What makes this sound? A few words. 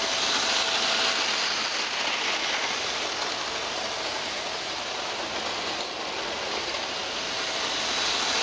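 model train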